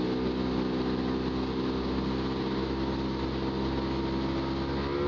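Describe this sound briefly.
Motorboat engine running steadily under load while towing, with water and wind noise underneath.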